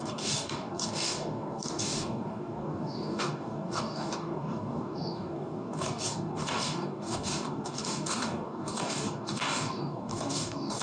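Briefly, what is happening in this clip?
Kitchen knife slicing and dicing a green bell pepper on a cutting board.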